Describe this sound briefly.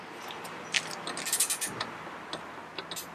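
Ratcheting click-type torque wrench tightening a bolt to about 17 foot-pounds. Its ratchet gives scattered light metallic clicks as the handle is worked.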